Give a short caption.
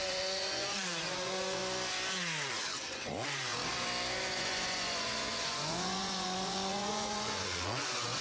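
Two-stroke Echo chainsaw cutting into a wooden block.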